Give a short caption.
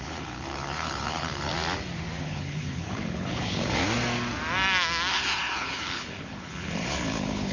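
Motocross bikes racing on a dirt track, their engines revving up and dropping off again and again as riders shift through the gears and brake for corners.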